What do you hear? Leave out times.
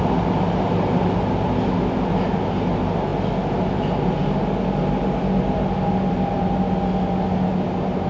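Running sound inside a Tokyo Metro 02 series VVVF-controlled subway car: a steady rumble of wheels and motors with a thin motor whine that slowly falls in pitch.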